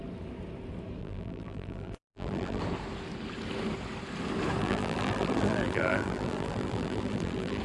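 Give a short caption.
Steady drone of a distant motorboat engine over wind on the microphone and water lapping on harbour rocks.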